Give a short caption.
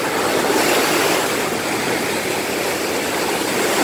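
Ocean surf breaking on a sandy beach.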